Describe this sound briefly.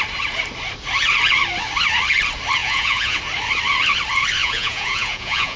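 Spinning reel on a feeder rod being cranked under load while a fish is played, a high whirring. It comes in two short spurts.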